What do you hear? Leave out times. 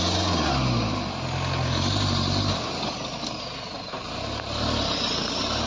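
Nissan Big-M pickup's engine revving hard and falling back in several bursts as the truck crawls up a steep, rutted dirt climb.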